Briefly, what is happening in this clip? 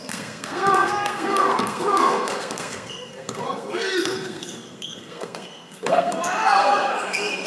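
A basketball bouncing repeatedly on a hardwood gym floor during play, mixed with indistinct voices of players and spectators.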